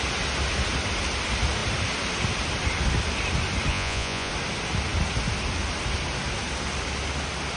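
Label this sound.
rain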